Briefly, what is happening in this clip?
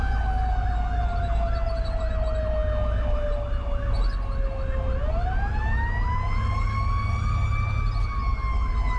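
Federal Q2B mechanical siren wailing from inside the fire engine's cab.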